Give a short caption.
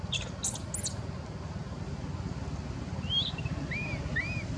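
A few brief, very high squeaks.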